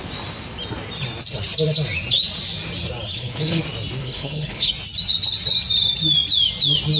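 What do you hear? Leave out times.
Male blue-and-white flycatcher singing.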